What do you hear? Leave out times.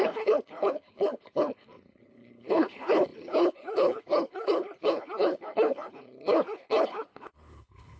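Tibetan mastiffs barking angrily.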